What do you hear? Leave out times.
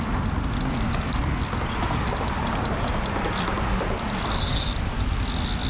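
Loud, steady rumble of wind buffeting the microphone, mixed with road traffic crossing the bridge.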